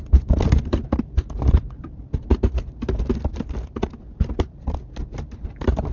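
Computer keyboard typing: quick, irregular key clicks coming in uneven runs with brief pauses.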